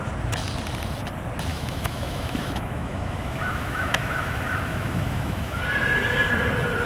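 A horse whinnying in three calls, one at the start, one about three and a half seconds in and a longer, louder one near the end.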